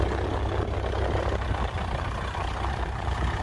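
Farm tractor's diesel engine running steadily while the tractor is stuck in the mud of a flooded rice paddy.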